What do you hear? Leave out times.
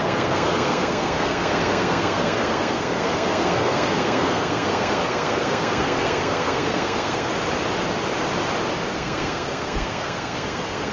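Heavy storm surf of 20-foot seas breaking against a rocky shore.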